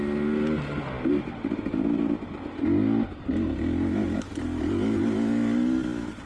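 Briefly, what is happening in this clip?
A KTM 300 TPI two-stroke single-cylinder dirt bike engine under a rider on rough trail, revving up and easing off again and again.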